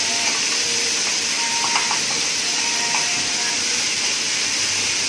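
Steady sizzling hiss from a frying pan as wet ground tomato-onion paste is poured onto frying bitter gourd peels, with a few faint light clinks.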